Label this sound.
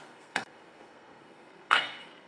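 spoon stirring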